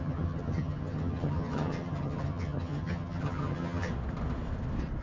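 Farm ride train rolling steadily, a continuous low rumble with the open wooden passenger car rattling and clicking.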